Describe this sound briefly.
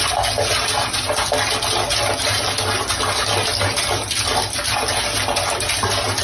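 Tap water running steadily into a bathroom sink.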